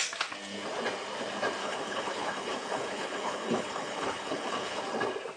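Samsung WF8804RPA front-loading washing machine turning its drum in the delicates main wash: a couple of clicks, then water sloshing and the drum motor running for about five seconds. It stops shortly before the end, a gentle wash movement with a high water level.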